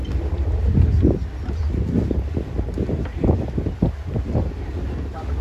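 Wind buffeting the microphone: a low rumble with irregular gusts.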